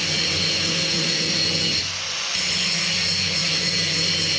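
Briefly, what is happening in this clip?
Handheld electric angle grinder running at full speed and grinding into steel.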